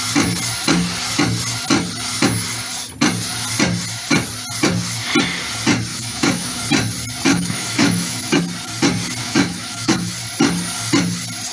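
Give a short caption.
Inkjet printer mechanism of an Epson 1500W converted to a DIY DTG printer, printing onto a t-shirt. The print-head carriage sweeps back and forth over a steady motor hum.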